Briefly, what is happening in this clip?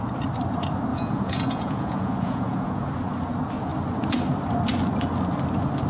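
Metal ice-climbing hardware clinking and clicking, carabiners and ice screws knocking together while an ice screw is placed.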